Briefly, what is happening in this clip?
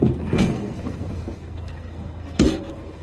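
Jet ski hull and trailer knocking as the craft is pushed off the trailer into the water.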